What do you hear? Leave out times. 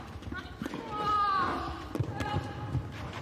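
Tennis rally.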